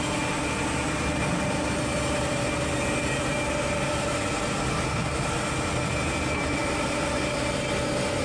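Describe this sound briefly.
Jones & Shipman 1078 cylindrical grinder running through its grinding cycle: a steady machine hum with a faint whine.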